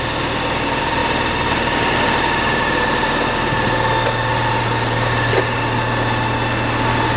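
Dennis Sabre fire engine running its Godiva pump through the PTO: a steady, smooth whine over a constant hum, the pump primed and delivering water to the side hose reels. A single light knock about five and a half seconds in.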